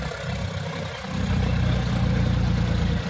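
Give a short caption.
John Deere 5205 tractor's three-cylinder diesel engine running hard under load while pulling a harrow at high throttle, its note surging and dipping. The tractor is labouring, its wheels slipping under the load.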